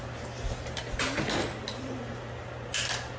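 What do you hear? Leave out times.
Kitchen handling sounds over a steady low hum.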